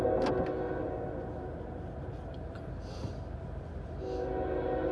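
Norfolk Southern locomotive air horn sounding its chord for the grade crossing. The first blast fades about one and a half seconds in, and the horn sounds again about four seconds in.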